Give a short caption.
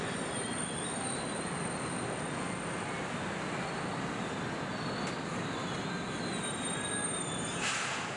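Amtrak Avelia Liberty (Acela 2) electric trainset rolling slowly past the platform in an underground station: a steady, even rail noise with thin, high wheel-squeal tones coming and going.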